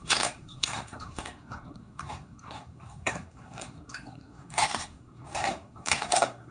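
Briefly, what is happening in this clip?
A Jindo dog crunching a dried chicken foot between its teeth.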